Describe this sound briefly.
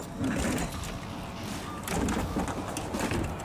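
Clunks and rattles of a folded Sit N Stand stroller's plastic-and-metal frame and wheels being shoved into a car's trunk.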